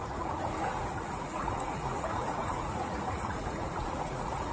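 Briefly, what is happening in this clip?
Steady rushing water, like a stream, running without a break.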